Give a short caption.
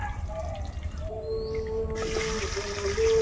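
Oil sizzling in an iron wok as pieces of pangas fish fry, with a metal spatula scraping and clinking against the pan. Later, sliced onions sizzle hard in hot oil while the spatula stirs them in quick strokes.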